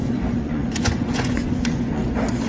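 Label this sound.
scissors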